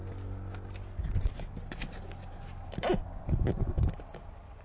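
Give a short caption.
Handling noise close to the microphone: clicks, scraping and a few heavy low knocks as hands work with gear at an open car hatch.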